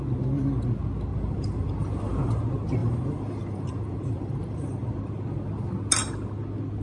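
A steady low hum over a low rumble, with a few faint clicks and one brief hiss about five and a half seconds in.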